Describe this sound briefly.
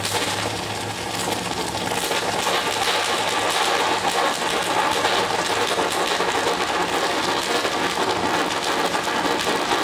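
Stick welding arc from a 3/4-inch Cor-Met F25 electrode at about 1000 amps: a loud, steady crackling sizzle as the rod is dragged slowly along the steel plate.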